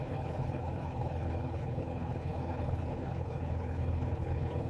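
Piper Archer's four-cylinder Lycoming O-360 engine and propeller running steadily in flight, heard inside the cockpit as an even drone.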